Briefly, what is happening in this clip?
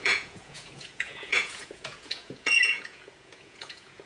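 Knives and forks clinking and scraping on ceramic dinner plates while food is cut.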